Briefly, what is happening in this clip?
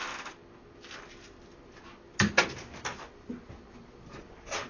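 Handling noises: scattered clicks and knocks and a few longer rustling stretches.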